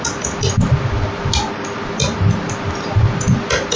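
Computer keyboard keys being typed: a dozen or so faint, short clicks at an uneven pace.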